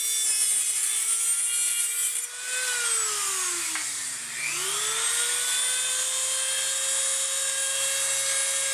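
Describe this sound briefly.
Handheld rotary tool with an abrasive cut-off wheel cutting thin sheet metal.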